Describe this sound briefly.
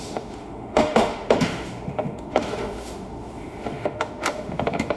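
VISM universal pistol rear sight pusher being cranked by hand to drive a Glock's rear sight out of its dovetail.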